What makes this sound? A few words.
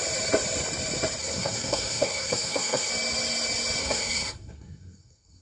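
machine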